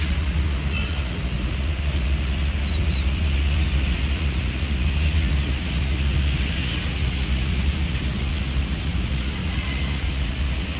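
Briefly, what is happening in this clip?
Outdoor street ambience: a steady low rumble of road traffic with faint bird chirps.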